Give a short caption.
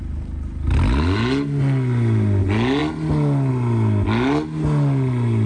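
Audi A4 B7 2.0 turbocharged four-cylinder petrol engine revved over and over at standstill through a custom 63 mm stainless-steel exhaust with two tuned mufflers, set to its loudest mode. Each rev rises and falls in pitch.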